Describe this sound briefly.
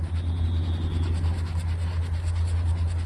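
Quick scratchy rubbing strokes of a hand-held pad scrubbing the steel blade of a pair of loppers clean, over a steady low hum.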